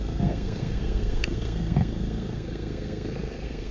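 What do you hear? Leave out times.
Dirt bike engine running on a rough trail, its throttle rising and falling, with clattering from the bike over the ground.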